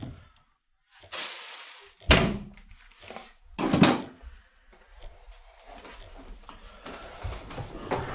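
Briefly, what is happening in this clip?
Household knocks and clatter, with a hand brush sweeping spilled sugar into a plastic dustpan on a wooden floor.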